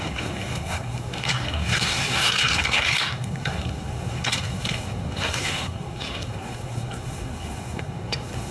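Handling noise of a tall wooden easel being set up: rustling and knocks of wood as it is pulled out and its legs spread. The loudest is a sharp knock about three seconds in, then a few lighter knocks, quieter near the end.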